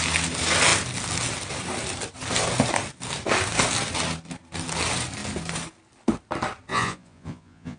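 Plastic bubble-wrap packaging crinkling and rustling as a cardboard box is pulled out of it, then a few short, sharp snips as scissors start cutting into the box near the end.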